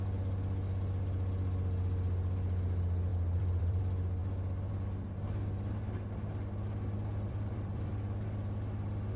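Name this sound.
engine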